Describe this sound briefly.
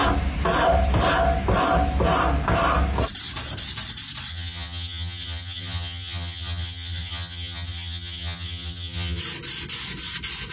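Hand tools working a jackfruit-wood axe handle.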